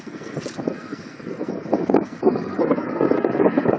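Gusty wind buffeting the microphone in irregular blasts, growing louder from about two seconds in, with a faint steady high tone underneath.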